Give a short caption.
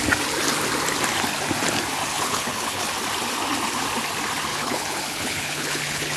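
Shallow stream running and trickling over stones, a steady rush of water. A faint low hum comes and goes under it.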